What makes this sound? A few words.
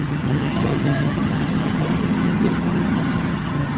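engine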